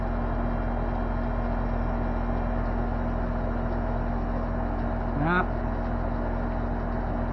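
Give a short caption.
Outdoor air-conditioning condenser unit running with a steady hum.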